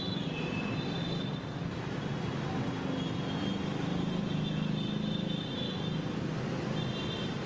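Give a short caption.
Road traffic noise: a steady wash of passing engines, with short high-pitched tones now and then.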